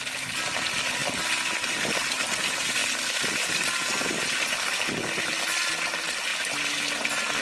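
Steady rush of water gushing out of the bottom of a vertical PVC pipe and churning into a shallow muddy pool: the outflow of a homemade micro-hydro water-wheel turbine.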